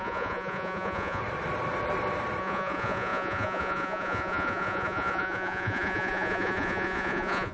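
Cordless drill spinning a homemade threaded-bar centrifuge loaded with a cup of epoxy resin: a motor whine that climbs in pitch in a few steps as the speed is raised, then cuts off suddenly with a click near the end. The spinning forces the resin down into the connector's pin bundle.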